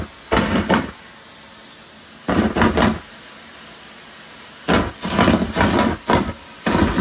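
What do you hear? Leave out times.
Numatic Hetty tub vacuum cleaner running steadily while its metal wand sucks up deflated latex balloons from a carpet. There are many short, loud bursts, one after another, as balloons are pulled into the wand and hose, with a couple of brief pauses.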